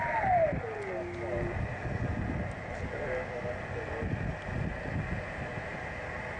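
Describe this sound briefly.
Single-sideband receiver audio from the FO-29 satellite's downlink on a Yaesu FT-817ND: garbled voices of other stations coming through the transponder.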